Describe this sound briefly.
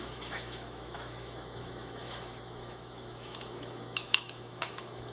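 Metal spoons clinking and scraping against glass jars and a plastic cup while food is spooned out.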